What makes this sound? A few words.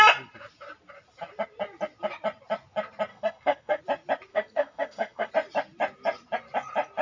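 chicken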